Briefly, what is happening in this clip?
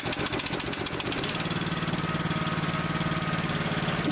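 Honda GX240 8 hp single-cylinder four-stroke engine on a Stow towable concrete mixer, running steadily; its note shifts a few times.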